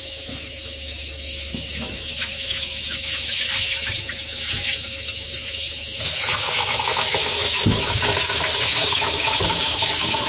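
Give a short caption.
Kitchen tap running into a stainless-steel sink, splashing over a cooked lobster being rinsed under it by hand, with a few small knocks.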